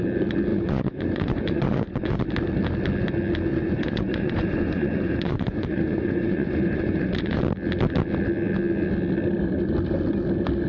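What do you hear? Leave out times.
Bicycle rolling on a gravel road.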